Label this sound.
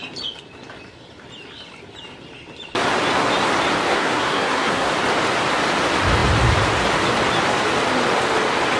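rain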